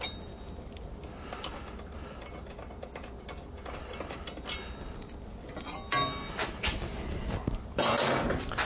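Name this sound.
ratchet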